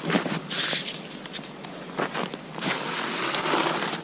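A short-handled shovel scraping and scooping snow and ice slush around an ice-fishing hole: a few short, crunchy strokes.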